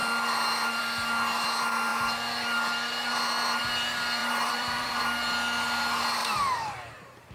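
Handheld heat gun running steadily, a blowing hiss with a motor whine, as it shrinks heat-shrink tubing over a coax connector. About six seconds in it is switched off and the whine falls away as the fan winds down.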